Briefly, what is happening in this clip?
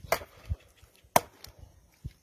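Scattered knocks and thumps on a wooden canoe as a freshly caught tambaqui is handled and set down in the boat.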